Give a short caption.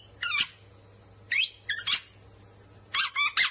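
Brown hens clucking.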